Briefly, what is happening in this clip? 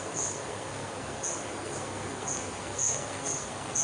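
Insect chirping.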